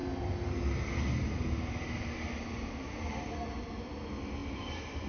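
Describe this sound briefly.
Seibu 6000 series train's Hitachi GTO-VVVF inverter and traction motors whining under running rumble.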